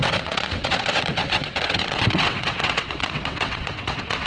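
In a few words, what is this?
firework fountain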